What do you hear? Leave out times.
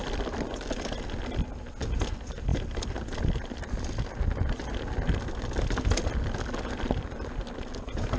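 Pivot Mach 429 Trail mountain bike riding down a rocky gravel trail: tyres crunching and rolling over loose stones, with frequent quick rattling knocks from the bike as it hits rocks.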